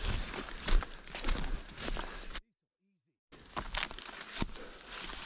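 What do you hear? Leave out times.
Footsteps and brush rustling and crackling as a person pushes through thick woodland undergrowth.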